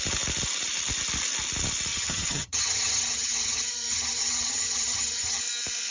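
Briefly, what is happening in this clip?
Milwaukee oscillating multi-tool with a metal-cutting blade buzzing as it grinds through the steel collar of a Huck lockbolt.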